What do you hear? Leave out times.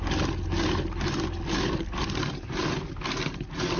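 Milk being churned for butter with a rope-pulled wooden churn stick turning in a clay pot.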